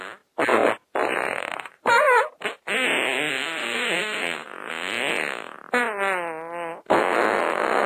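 A run of comic fart sounds, about seven in a row with short gaps between them. Some are noisy splutters and some are long with a wobbling, bending pitch.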